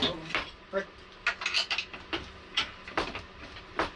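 Irregular metallic clanks and knocks, about ten of them, as a Suzuki SV650 engine is lifted and shifted into its motorcycle frame by hand.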